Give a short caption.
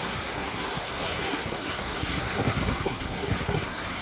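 Vehicle engine and road traffic, heard from a vehicle moving through city traffic.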